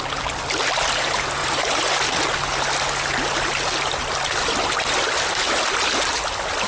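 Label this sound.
sea waves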